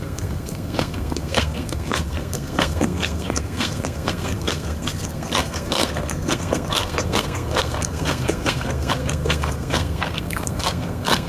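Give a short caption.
Close-miked biting and chewing of fresh Vietnamese rice-paper spring rolls filled with lettuce, many small crisp crunches one after another.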